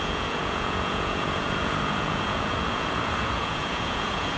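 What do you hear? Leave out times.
Steady wind rushing and buffeting over the microphone at the top of a tall open tower, with a faint constant high whine running underneath.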